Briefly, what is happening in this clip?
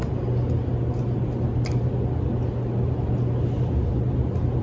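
A steady low background rumble, with a few faint ticks from playing cards being handled.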